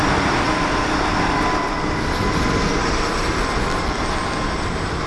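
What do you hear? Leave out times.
2012 Zero DS electric motorcycle cruising at a steady speed: a steady rush of wind buffeting the microphone and tyre noise on the road, with a faint steady whine under it.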